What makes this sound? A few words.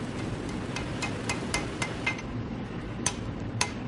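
hammer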